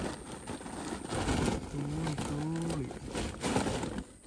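Rapid rustling and tapping as a cast net is shaken over a woven plastic sack and its catch of small fish drops into it, stopping about four seconds in.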